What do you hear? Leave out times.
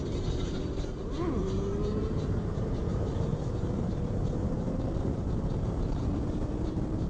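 Sportbike engine running at speed.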